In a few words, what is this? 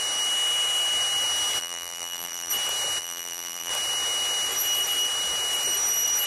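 router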